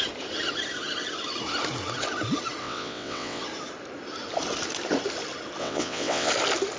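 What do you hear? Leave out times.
Water sloshing and splashing around an inflatable boat, with scattered sharp clicks and knocks from handling a spinning rod and reel while a hooked bass is brought up to the surface.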